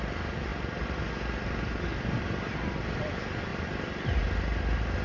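Outdoor background noise with a steady low rumble and faint crowd chatter; the rumble gets louder about four seconds in.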